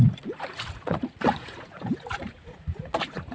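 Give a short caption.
Irregular knocks, bumps and clicks of gear and bodies against a small fishing boat.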